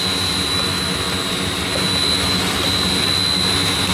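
Corn-chip dough sheeting and cutting machine running steadily: a continuous mechanical hum with a constant high whine, a little louder from about two seconds in.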